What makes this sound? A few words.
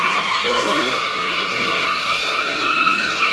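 car drifting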